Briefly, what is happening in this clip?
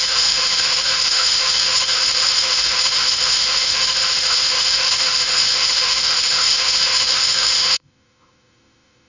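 Small yellow plastic DC gear motor with a wheel, running on 6 V: a steady whirring of the motor and its plastic gearbox with a steady whine.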